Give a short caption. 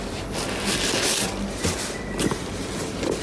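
Handling noise from a leather sneaker being turned in the hands.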